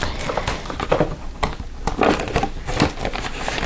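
Paper banknotes and a laminated plastic cash envelope in a ring binder being handled: crinkling and rustling, with several light clicks.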